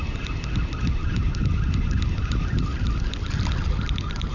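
Spinning reel being cranked to bring in a hooked crappie, with a faint wavering whine and light ticking, over a steady rumble of wind on the microphone.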